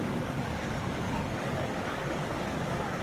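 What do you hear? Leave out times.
Water rushing and splashing steadily over a small weir into a stone-lined stream channel.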